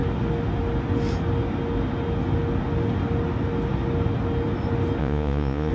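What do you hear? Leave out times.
Cabin noise inside an Airbus A220-100 taxiing, its Pratt & Whitney PW1500G geared turbofans running at low taxi power.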